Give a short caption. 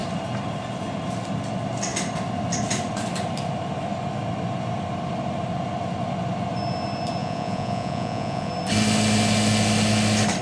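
JUKI single-needle industrial lockstitch sewing machine running as a zipper is stitched onto a garment, with a steady hum throughout.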